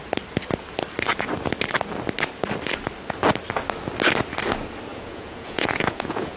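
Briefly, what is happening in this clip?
ASMR tapping and scratching with fingertips and nails on assorted objects, including a rainbow nylon fabric ball and an inflatable vinyl ball.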